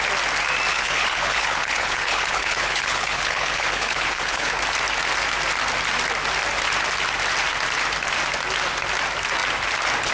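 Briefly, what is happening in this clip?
Sustained encore applause from a concert hall audience, steady clapping with scattered shouts and cheers, calling the band back after the show's end.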